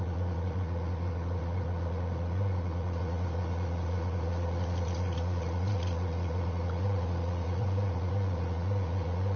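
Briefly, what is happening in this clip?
MILESTO EM-30 espresso machine's pump running with a steady, even hum while it pushes water through the coffee to brew a shot.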